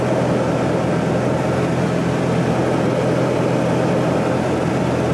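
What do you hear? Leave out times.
Steady drone of a Pitts biplane's piston engine and propeller in cruise flight, heard from inside the cockpit.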